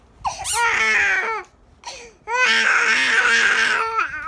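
A baby's loud, high-pitched crying in three drawn-out bouts, with short pauses between them.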